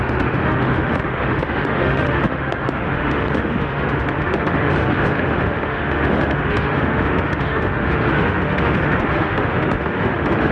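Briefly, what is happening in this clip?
Yamaha TDM parallel-twin motorcycle engine running at a steady cruise, its pitch shifting slightly now and then, under heavy wind rush on the microphone.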